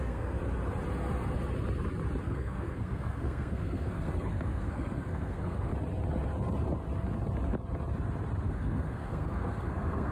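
Wind buffeting the microphone and steady road noise from riding in a moving vehicle along a busy highway.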